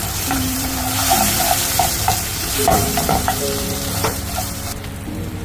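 Beaten egg sizzling in a hot nonstick frying pan while wooden chopsticks scramble it, clicking and tapping against the pan, with one sharper knock about two and a half seconds in. The sizzle stops about four and a half seconds in.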